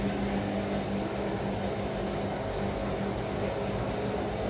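Steady mechanical hum of a kitchen appliance's electric motor running, a constant low drone with a faint hiss over it.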